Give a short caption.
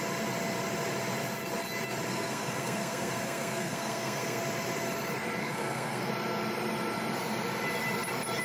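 CNC router spindle running steadily with a high whine as a 3/8" compression spiral bit cuts through a wooden dashboard panel, over the rush of the dust extraction.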